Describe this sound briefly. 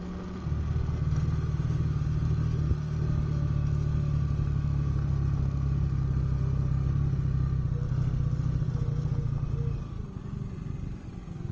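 Senke motorcycle's engine running under way, heard from the rider's seat.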